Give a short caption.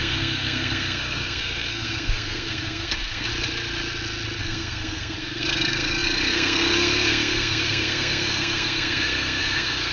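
X19 super pocket bike's small engine running as it is ridden, its pitch rising and falling several times with the throttle.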